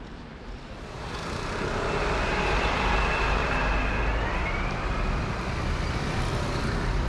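Road traffic: a motor vehicle passing close by, getting louder from about a second in, with a faint high whine that rises in pitch near the middle.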